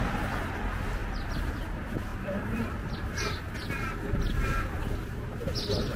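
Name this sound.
car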